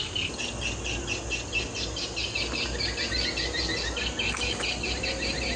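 Insects chirping in a steady run of rapid, high pulses, with a few short bird calls over them.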